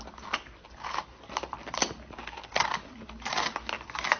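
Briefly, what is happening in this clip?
Two golden retrievers, an adult and a puppy, crunching and chewing raw vegetables, first green bell peppers and later napa cabbage, with irregular crisp bites and wet chewing.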